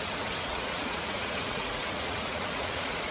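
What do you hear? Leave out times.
Small stream waterfall cascading over rocks into a pool.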